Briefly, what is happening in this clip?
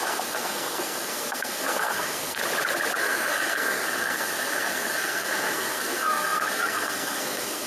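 Kayak paddle strokes: the blades dip and splash, with water dripping and trickling in scattered small splashes.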